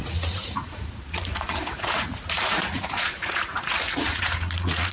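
Thin plastic bag crinkling and rustling as it is handled, in irregular crackles from about a second in.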